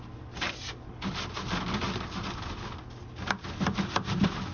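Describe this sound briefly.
Candy cream eggs being raked and brushed through cornstarch in a wooden starch tray: repeated bouts of rubbing strokes, with light clicks of the eggs knocking against each other and the wood.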